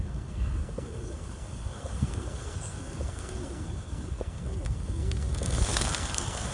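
A flock of feral pigeons cooing, with repeated low, rising-and-falling coos. About five and a half seconds in there is a loud flurry of flapping wings as birds take off.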